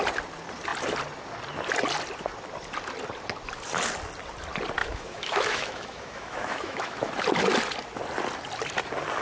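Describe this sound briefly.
Legs wading through shallow river water, a splash and slosh with each stride.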